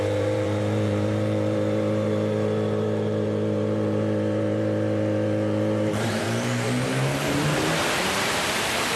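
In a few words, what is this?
car engine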